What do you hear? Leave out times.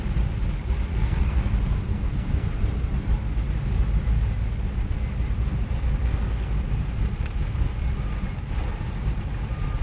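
Steady noise inside a car driving in heavy rain: tyres on the wet road and rain on the body and windscreen, with a deep low rumble.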